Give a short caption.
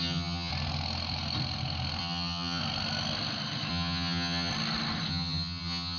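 John Deere loader tractor's diesel engine running as it manoeuvres round hay bales, its pitch rising and falling as the throttle changes.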